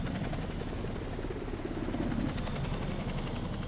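V-22 Osprey tiltrotor aircraft lifting off, its rotors beating in a fast, steady chop under the engines' drone. The sound swells about two seconds in as it climbs away.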